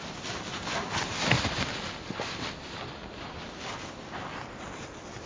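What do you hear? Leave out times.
A puppy running through dry meadow grass.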